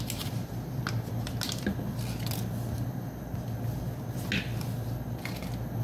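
A few soft clicks and taps as slabs of butter are set down into a small metal frying pan, the sharpest about four and a half seconds in, over a low steady hum.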